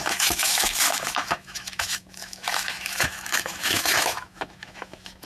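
Stiff plastic of a baseball-card rack pack crinkling and crackling as it is pried and pulled at to free a stack of cards. It comes in two bouts of rustling and sharp clicks, the louder one a little past the middle, then fades to light handling.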